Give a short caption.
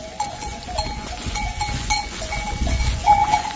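Small bells worn by a flock of sheep, clinking irregularly as the animals move and feed.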